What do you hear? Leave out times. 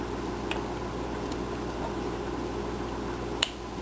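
Carving knife slicing small chips from a wooden figure by hand: scattered faint clicks and snicks of the blade cutting wood.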